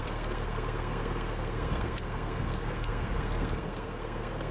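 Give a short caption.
Massey Ferguson 165 tractor engine running steadily at low speed, driving the hydraulic log splitter.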